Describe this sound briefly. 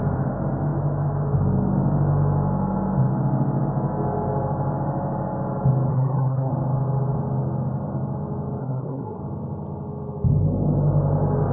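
32-inch bubble drop gong struck over and over with a soft mallet.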